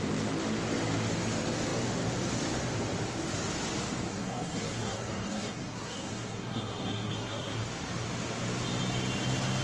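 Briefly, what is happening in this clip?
Traffic at a busy city intersection: motorcycles, cars and a bus passing close with their engines running, over a steady wash of traffic noise.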